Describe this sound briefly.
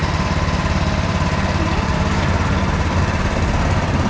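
Engine of an MT8-070 Mini small tractor running steadily at an even speed, hauling a plough through the soil.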